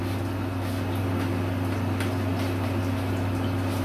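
Steady low electrical or mechanical hum in a small room, with a few faint light handling ticks.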